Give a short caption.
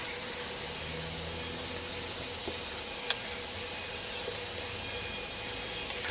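A steady, loud, high-pitched shrill of forest insects.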